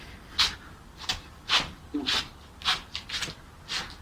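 Sneaker soles scuffing and scraping on stone paving as a person pivots round on one foot, a short faint scuff about twice a second.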